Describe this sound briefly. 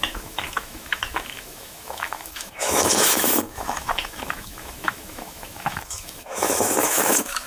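Close-miked eating of creamy pasta.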